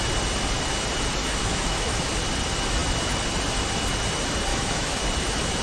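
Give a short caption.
Steady hiss of background recording noise, with a thin, high, steady whine running through it.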